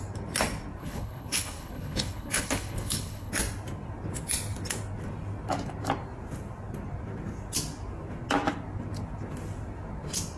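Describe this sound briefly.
Manual tufting gun working yarn into backing cloth.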